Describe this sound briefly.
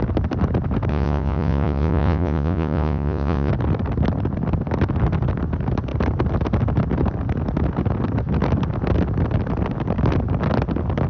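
Motorcycle riding at speed: a steady rush of wind buffeting the microphone over the engine and road noise.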